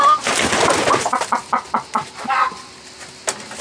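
Domestic hen in a nest box giving a short call, then a quick run of sharp, loud clucks for about two seconds before going quiet.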